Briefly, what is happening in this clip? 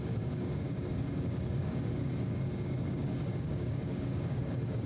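Cabin noise inside an Embraer E190 airliner climbing shortly after takeoff: the steady sound of its twin GE CF34-10E turbofan engines and rushing airflow, heavy in the low range, with a few faint steady high whining tones above it.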